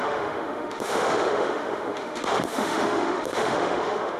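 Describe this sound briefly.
Fireworks display: about ten sharp bangs of bursting shells at uneven intervals, over a steady hiss and crackle of rising comets and falling star effects.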